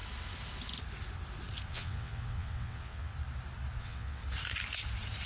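Insects trilling steadily at a high pitch over a low wind rumble on the microphone, with a few faint clicks.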